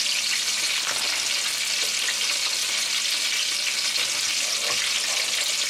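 Cream sauce of butter and half-and-half sizzling and bubbling in a pan on the stove, stirred with a wooden spoon. The sizzle is steady, then cuts out abruptly near the end.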